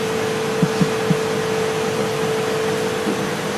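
Steady electrical hum in a small shop, with a few faint clicks about half a second in.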